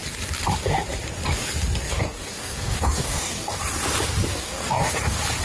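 A hunting dog making short, separate sounds several times, the loudest about four and a half seconds in.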